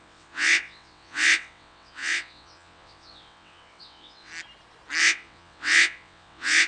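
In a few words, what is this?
duck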